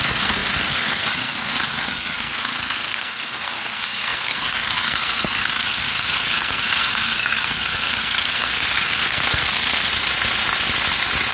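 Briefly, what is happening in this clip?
Homemade electric corn grinder running steadily while it grinds dried corn kernels into grits: a loud, even grinding noise with a dense rattle.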